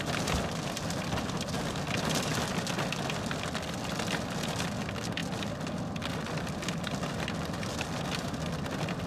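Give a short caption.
Heavy thunderstorm rain drumming on a car's roof and windshield, heard from inside the car as a dense, steady patter of drop impacts.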